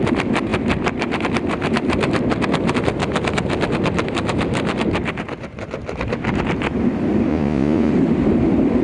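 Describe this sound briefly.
Skydiving airflow rushing over a helmet-camera microphone.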